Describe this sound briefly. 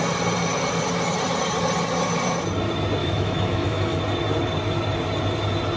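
Steady mechanical hum of gear-cutting machinery running.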